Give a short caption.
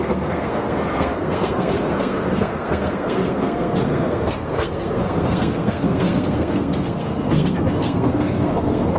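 A 2 ft gauge narrow-gauge passenger train running along the track, heard from aboard the open carriages: a steady rumble of wheels on rail with frequent sharp clicks and clatter.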